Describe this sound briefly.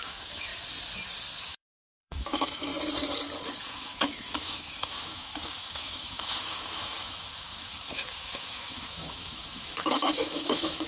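Mooli paratha frying in ghee on a tawa: a steady sizzle, with a metal spatula scraping and tapping against the pan now and then as the paratha is turned.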